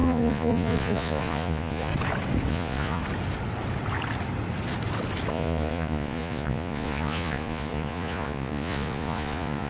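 Steady low rumble of wind buffeting a phone's microphone, with a few faint clicks, one standing out about seven seconds in.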